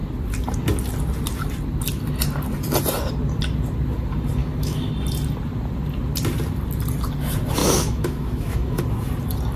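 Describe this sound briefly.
Wet, squelching eating sounds: fingers mixing and scooping jeera rice and dal on a steel plate, with chewing, over a steady low hum. A few short clicks are scattered through.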